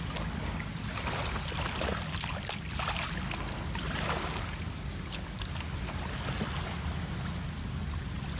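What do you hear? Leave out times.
Wind rumbling on the microphone over small waves lapping at a sandy shoreline.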